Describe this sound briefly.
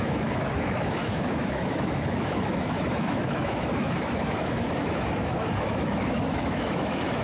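Loud, steady rush of the Una River's whitewater rapids, running high and fast after rain.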